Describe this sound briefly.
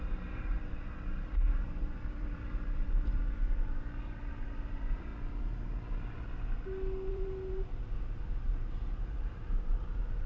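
A boat engine passing.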